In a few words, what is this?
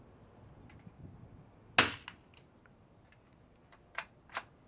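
rifle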